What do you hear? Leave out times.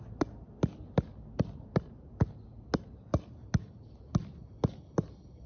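Soccer ball being juggled with one foot by a seated player.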